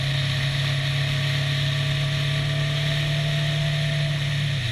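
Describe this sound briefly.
Motorcycle engine running at a steady cruising speed, with wind and road noise rushing past.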